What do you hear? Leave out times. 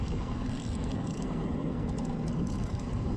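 Small boat's outboard motor running steadily at trolling speed.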